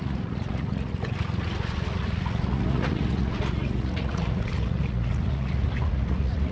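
A boat's motor running steadily, with water slapping against the hull and wind on the microphone. It grows a little louder about one and a half to two and a half seconds in.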